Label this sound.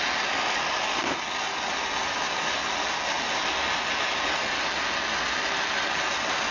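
fan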